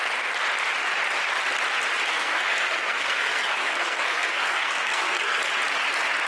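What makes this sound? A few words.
applause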